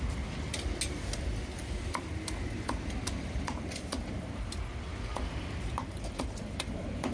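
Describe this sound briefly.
Meat cleaver chopping roasted meat on a thick wooden chopping block.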